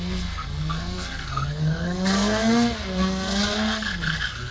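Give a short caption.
A car drifting.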